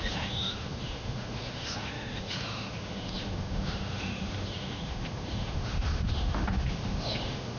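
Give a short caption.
Birds chirping and calling on and off, with a few sharp clicks.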